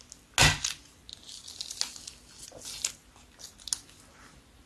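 Small plastic zip bag crinkling as it is squeezed and handled, with one loud sharp crackle about half a second in, then softer crinkling and a few small clicks.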